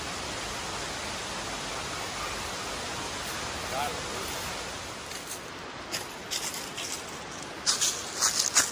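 Steady outdoor noise haze that drops a little about five seconds in, followed by a scattering of short sharp taps and clicks, the loudest cluster about eight seconds in.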